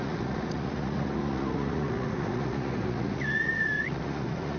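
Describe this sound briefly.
Steady engine hum and road noise inside a truck cab moving slowly along.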